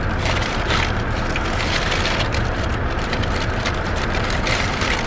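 Steady low hum inside a car, with a paper taco wrapper crinkling and a crunchy Doritos Locos taco shell being chewed in small crackles.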